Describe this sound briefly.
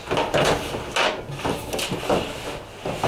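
Metal tumble dryer drum being worked out through the front of the cabinet: a run of irregular knocks, clunks and scrapes as it rubs and bumps against the sheet-metal casing.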